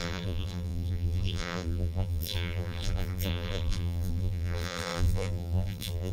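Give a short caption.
Close-up mouth sounds of sipping an iced drink through a plastic straw and chewing and swallowing it, with wet clicks and smacks.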